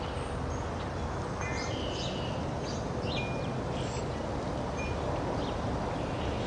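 Small birds chirping, with short chirps and brief whistles repeated several times, over a faint steady low rumble.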